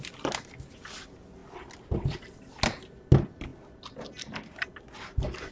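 Scattered light knocks and clicks of a Samsung 900X laptop being handled: lifted off a table and turned over in the hands, its casing tapping and rubbing. There are about half a dozen, the loudest a little past the middle.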